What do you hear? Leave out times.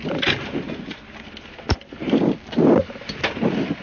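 Indistinct low voices inside the stopped rally car's cabin.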